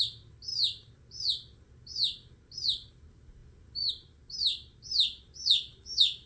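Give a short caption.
Baby chick peeping.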